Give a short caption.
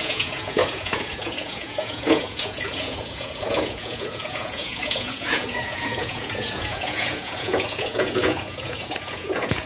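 Water poured from a plastic dipper over a metal tabletop gas stove, splashing and running off, with irregular knocks and clatter throughout.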